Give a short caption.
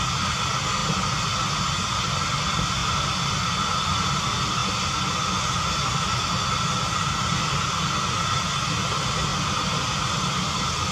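Gas stove burner hissing steadily under a bare steel wok that is being heated to season it.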